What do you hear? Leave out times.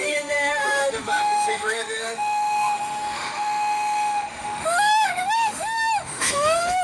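A coin-operated kiddie train ride's recorded train sounds.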